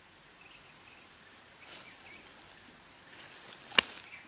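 Jungle ambience: an insect's steady, high-pitched trill with a few faint chirps, broken by one sharp click about four seconds in.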